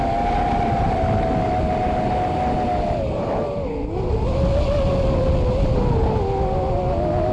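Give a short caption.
Racing quadcopter's electric motors and propellers whining, the pitch rising and falling as the throttle changes, with a rush of air, heard from the drone's own camera.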